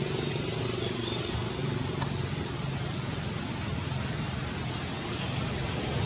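Steady low engine hum with road-traffic noise.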